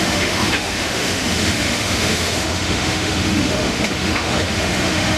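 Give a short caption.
Glassblowing bench torch burning with a steady hiss.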